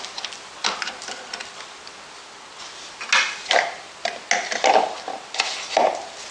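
Orange plastic funnel being handled and fitted into the radiator filler neck: a run of light clicks and knocks, sparse at first and coming thick and fast from about three seconds in.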